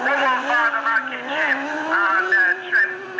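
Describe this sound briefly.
Autograss race cars' engines revving hard, their pitch rising and falling with gear changes as the pack races round a dirt track.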